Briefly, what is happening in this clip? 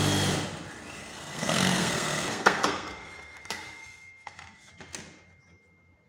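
Industrial single-needle lockstitch sewing machine stitching a shirt collar clamped in a template. Light clicks and taps of the template being handled come first.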